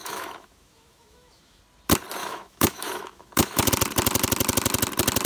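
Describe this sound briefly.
Angel LCD paintball marker with a PM7/PMR conversion board firing: four single shots.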